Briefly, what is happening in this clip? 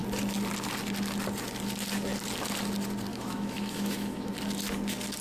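Steady low hum of kitchen equipment, with soft rustling and light taps from plastic-gloved hands handling gimbap ingredients.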